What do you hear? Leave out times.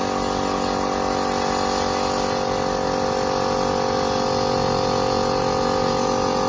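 Crown CT36029 2 HP oil-lubricated piston air compressor running steadily, its motor and pump charging the 50-litre tank with air just after start-up. It gives an even mechanical hum with several steady tones and no change in level.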